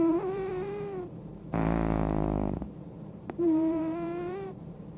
Sound effects > Animals
Cat snoring
Originally recorded to play for my vet, got told it's just old age so decided to clean it up and upload. Snoring starts off quite strong, but softens up a little as it goes on.
domestic, cat, snoring